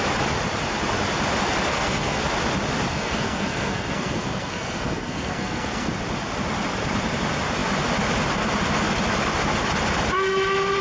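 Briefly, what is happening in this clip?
Steam locomotive approaching and passing with a train of coaches, its running noise growing louder.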